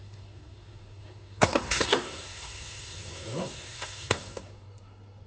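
Pneumatic valves on a coaxial cartridge filling machine click and compressed air hisses out for about three seconds as the air cylinders release after a fill. A short rising squeak comes partway through, and a sharp click comes just before the hiss cuts off.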